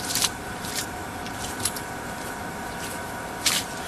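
Footsteps and handling noise from a man picking up a rebar-tying tool: a handful of short scuffs and clicks, about five in four seconds, over a steady faint hum.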